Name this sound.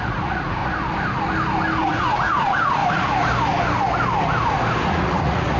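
siren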